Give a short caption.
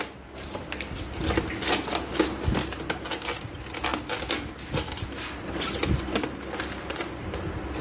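Irregular clicks, taps and light rattles of wires and breakers being handled inside a metal circuit breaker panel, over a faint steady hum.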